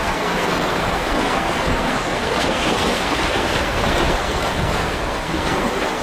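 Small waves washing and splashing over jetty rocks in a steady rush of surf, with wind buffeting the microphone.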